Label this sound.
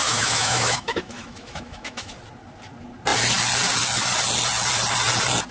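welder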